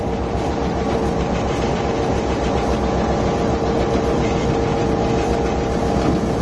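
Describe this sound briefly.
EMD GP9 diesel-electric locomotive's 16-cylinder 567 engine running steadily under way, heard from inside the cab with a steady humming tone. The rumble of the wheels on the rails runs beneath it.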